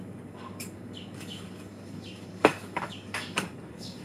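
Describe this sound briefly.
Small birds chirping in short, scattered calls.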